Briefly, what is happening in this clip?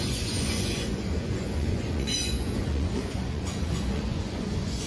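Freight train of tank cars rolling past close by: a steady low rumble of steel wheels on rail, with high-pitched wheel squeal coming and going.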